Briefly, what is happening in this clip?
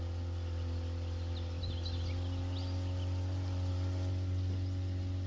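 Boat motor running at a steady low pitch as the boat cruises along.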